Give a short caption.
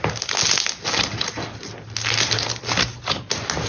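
Homemade slime squeezed and kneaded in the fingers right at the microphone, giving irregular crackles and pops as air trapped in it bursts.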